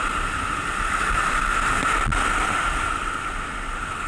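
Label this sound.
river rapids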